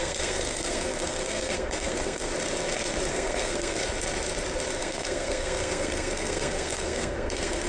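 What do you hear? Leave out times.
Stick-welding arc from a NANYA ARC 200 inverter welder crackling and sizzling as a 2.5 mm electrode runs a bead on thin square steel tubing, the current turned down a little to avoid burning through.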